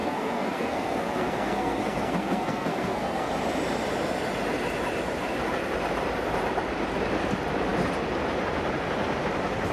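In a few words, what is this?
steam train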